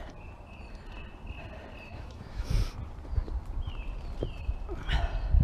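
Birds singing in woodland: thin high notes repeated in the first half, then short falling chirps. A brief rustle about halfway, and soft thuds of footfalls on the earth path building toward the end as the dogs run up.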